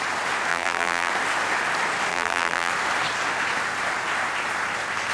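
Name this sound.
applause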